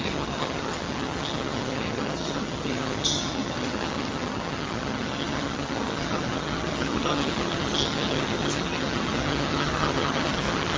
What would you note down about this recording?
Binaural Recording. General atmosphere in The Hagues beautiful Passage. Recorded as part of "The Hague Sound City" for State-X/Newforms 2010.